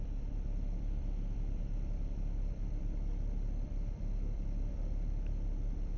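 LiAZ bus engine running at a steady, even, low pitch.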